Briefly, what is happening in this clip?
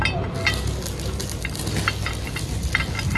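A cloth rag rubbing and wiping a truck tie rod end's metal ball stud and rod, with small scattered clicks of metal, over a steady low hum in the background.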